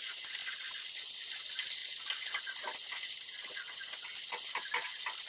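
Stuffed eggplants frying in oil in a nonstick pan: a steady high sizzle. A slotted spatula clicks and scrapes against the pan a number of times from about two seconds in as the eggplants are turned.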